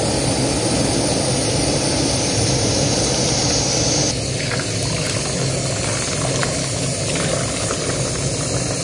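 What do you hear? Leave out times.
Water rushing steadily over mung beans in a plastic colander.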